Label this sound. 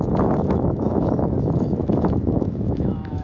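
footsteps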